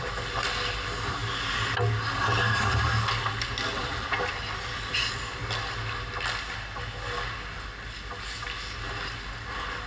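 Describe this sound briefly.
Ice hockey play in a rink: skates scraping and sticks clattering on the ice over a steady low hum.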